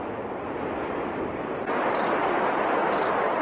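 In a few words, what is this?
volcanic eruption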